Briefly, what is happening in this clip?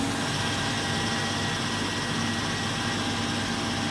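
Hurco VMX24 CNC vertical machining center running under power.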